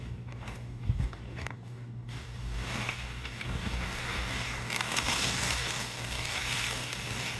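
Dry Miracle Mud sliding out of its plastic bag into an empty clear plastic tray: a continuous gritty hiss that starts about two and a half seconds in and builds. Before it come a few light rustles of the bag being handled.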